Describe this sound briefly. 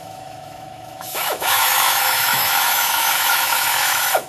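Handheld power wrench running bolts out of an engine's cylinder head.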